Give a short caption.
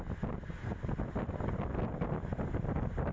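Wind buffeting the microphone: a loud, gusty rumbling rush with no let-up.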